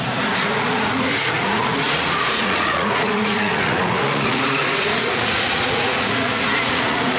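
Drift car's engine revving, its pitch rising and falling again and again, over the tyres screeching as the car slides sideways through the corner.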